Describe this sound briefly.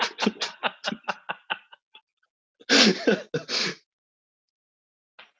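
Men laughing.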